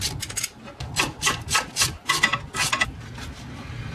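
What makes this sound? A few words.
ratchet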